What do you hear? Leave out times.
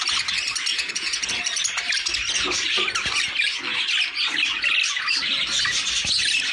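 Several budgerigars chattering and squawking without pause, many quick warbling calls overlapping.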